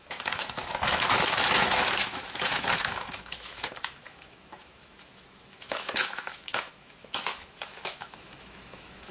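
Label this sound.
pouch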